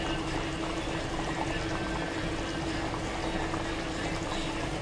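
Black chickpea curry boiling in an open aluminium kadhai, a steady bubbling with many small pops, over a steady low hum.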